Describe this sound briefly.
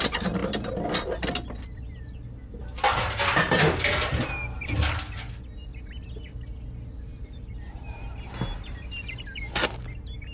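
Handling noise from a small model hand pump being moved and pressed into its brick base.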